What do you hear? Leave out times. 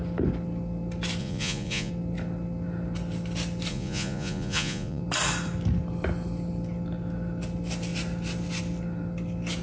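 A few sharp knocks and taps of kitchen work as apples are cut and handled.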